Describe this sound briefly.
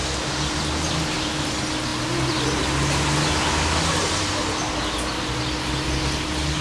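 Electric train approaching on the line.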